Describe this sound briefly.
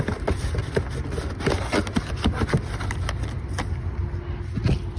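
Clicks and knocks of handling.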